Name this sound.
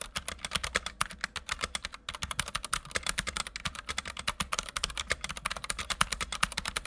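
mechanical keyboard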